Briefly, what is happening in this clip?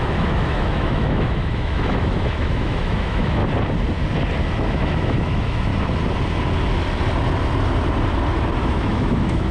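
Steady wind noise buffeting the microphone of a moving rider, mixed with the rush of road and traffic noise from nearby motorbikes and cars.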